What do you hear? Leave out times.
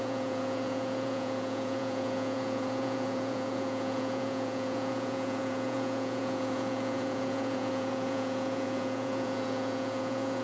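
Wood shaper and power feeder motors running steadily.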